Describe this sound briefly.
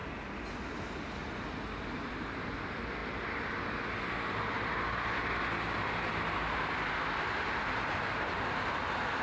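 Road traffic.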